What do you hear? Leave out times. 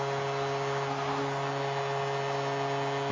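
Arena goal horn sounding one long, unbroken note over a cheering home crowd, the signal of a home-team goal.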